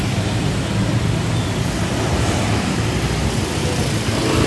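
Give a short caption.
Street traffic of cars and motor scooters passing close by, a steady low rumble.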